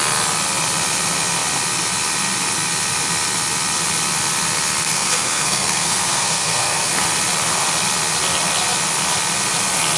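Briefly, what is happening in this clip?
Newly installed gas boiler running: a steady burner hiss with a faint hum underneath.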